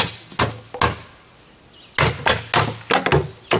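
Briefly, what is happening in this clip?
Claw hammer striking the wooden frame of an upturned lawn chair: about fifteen sharp wooden knocks in three bursts of quick blows with short pauses between, the last burst the longest.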